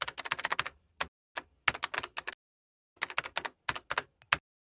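Typing on a Samsung laptop keyboard: quick runs of key clicks in three bursts with short pauses between, and a last few keystrokes near the end.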